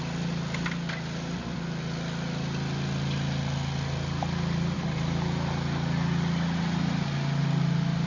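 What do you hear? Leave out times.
Ramrod 750A mini skid loader's engine running steadily as the machine works.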